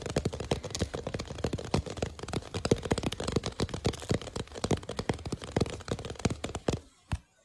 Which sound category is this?
Sound effects > Animals